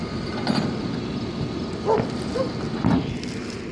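Tow truck engine idling with a steady low rumble, broken by a few short knocks and clanks; the sharpest knock comes about three seconds in.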